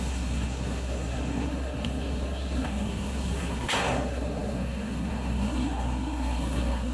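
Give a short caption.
Kobelco SK135SR excavator's diesel engine running steadily as it digs and levels loose soil, with a few sharp metal clanks from the bucket and arm.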